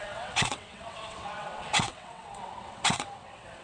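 Airsoft electric rifle, a Krytac Trident MK-II CRB, firing three single shots spaced a little over a second apart, each a short sharp crack.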